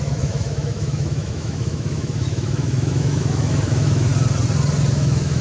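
A motor engine running with a steady low rumble.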